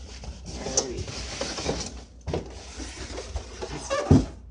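Molded foam packing insert being worked out of a cardboard box: rubbing and rustling of foam against cardboard and plastic, with a few sharp knocks about one, two and a half, and four seconds in.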